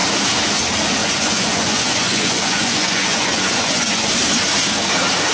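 Passenger coaches of a Pakistan Railways express train passing close by at speed: a loud, steady rush of wheels on rail.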